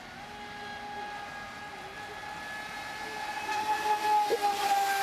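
Traxxas Spartan RC speed boat's brushless motor running at high speed on a 4S LiPo, a steady high-pitched whine that wavers slightly in pitch. About four seconds in it grows louder, with more hiss, as the boat passes close.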